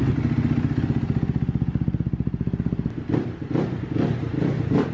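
2017 Kawasaki KX250F's single-cylinder four-stroke engine idling with a fast, even pulse through its FMF 4.1 exhaust, just cold-started and warming up. In the second half the throttle is blipped about four times, each giving a short rise in revs.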